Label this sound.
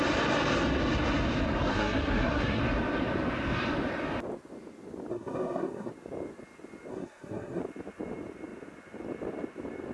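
jet airliner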